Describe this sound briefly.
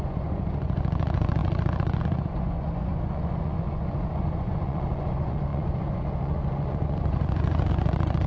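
Harley-Davidson Sportster 883's air-cooled V-twin engine and exhaust heard while riding on the road, a deep steady note that shifts in pitch several times.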